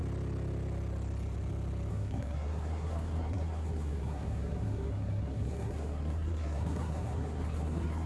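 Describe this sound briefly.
Side-by-side UTV engine running at a steady speed while driving along a rough dirt track, heard loud from inside the vehicle: a constant low drone with only slight rises and falls in pitch.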